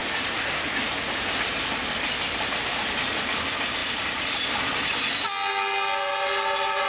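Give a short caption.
Loaded freight wagons rolling past, their wheels clattering steadily over the rail joints.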